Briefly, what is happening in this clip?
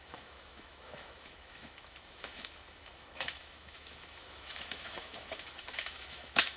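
Twigs and brush snapping and crackling underfoot as people push through dense undergrowth.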